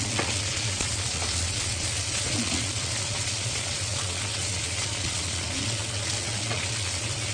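Tomatoes and onion sizzling steadily in hot oil in a kadai, an even frying hiss.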